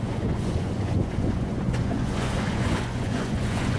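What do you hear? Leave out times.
Wind buffeting the microphone over the wash of the sea around a sailing yacht under way, swelling in gusts.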